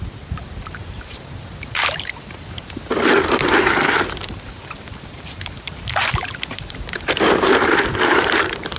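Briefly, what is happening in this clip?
Water splashing at a pond's surface in about five short bursts, as a crowd of fish feeds on floating feed pellets.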